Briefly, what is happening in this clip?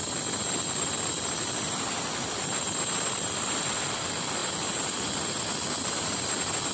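Handheld electric angle grinders cutting carved stone lattice panels: a loud, steady high whine over a grinding hiss.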